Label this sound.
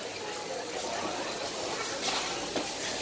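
griddle frying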